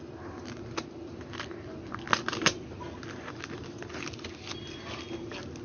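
Plastic photo-album sleeves crinkling and rustling as the pages are handled and turned, with scattered light crackles and a couple of sharper ones a little before halfway.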